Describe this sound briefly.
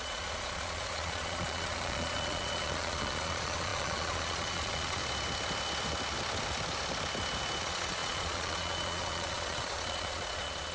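Caterpillar 3126 inline-six diesel idling steadily. It is first heard muffled from inside the cab.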